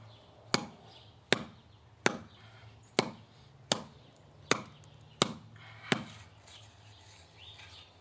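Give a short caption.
Large survival knife blade chopping into a wooden 2x4.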